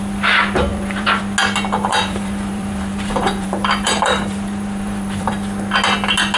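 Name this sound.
hex key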